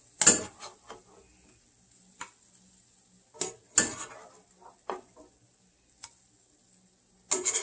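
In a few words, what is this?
frying pan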